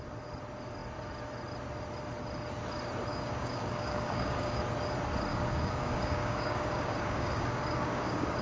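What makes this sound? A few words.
insects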